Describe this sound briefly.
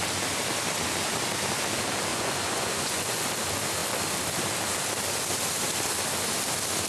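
Steady rain falling together with the rush of a rain-swollen creek: a dense, even hiss whose tone changes abruptly a few times.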